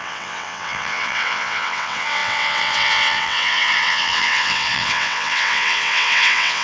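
DCC sound-fitted model diesel locomotive running, its engine sound from the on-board speaker growing louder as the train draws near. A short two-tone horn sounds about two and a half seconds in.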